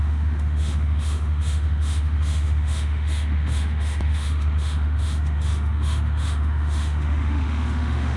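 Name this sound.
spray bottle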